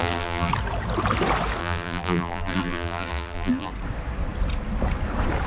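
Kayak being paddled: irregular splashes of the paddle blades dipping in and water trickling off them, over a steady low rumble.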